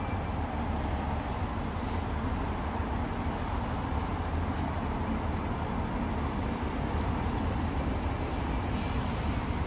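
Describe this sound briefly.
Diesel bus and coach engines running as buses pull in and out of the station, with several short hisses of air brakes.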